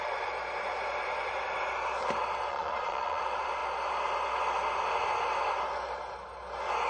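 RC model fire truck crawling over a row of round wooden logs: a steady whirring of its drive motor and gearbox under load, with the wheels rattling and scraping on the logs. It drops off briefly near the end, then picks up again.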